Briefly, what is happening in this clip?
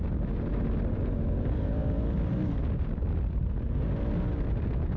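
Polaris RZR side-by-side under way on a dirt track. Its engine runs loud throughout, the engine note rising and falling as the throttle is worked.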